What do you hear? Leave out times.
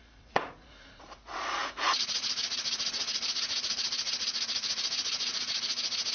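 The wooden sole of an old transitional hand plane being rubbed back and forth on 80-grit sandpaper to flatten it.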